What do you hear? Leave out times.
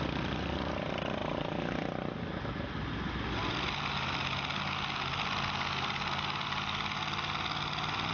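Big diesel tractor engines working hard under load while pulling a weight-transfer sled, running steadily with slow shifts in pitch.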